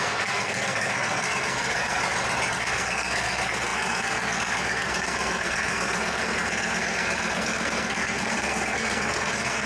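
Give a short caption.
2005 Honda VTX 1300S V-twin with aftermarket Cobra pipes and intake, starting up and settling into a steady idle.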